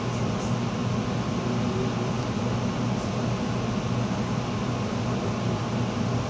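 Steady blizzard wind blowing, a constant low rushing noise without pauses.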